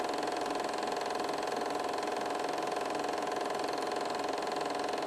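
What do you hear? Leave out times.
8mm film projector running: a steady mechanical whir with constant hum tones that does not change as the pictures change.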